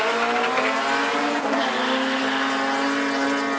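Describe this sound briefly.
Two Honda Civic hatchback drag cars launching hard. Their engines rev up with a rapid crackle off the line.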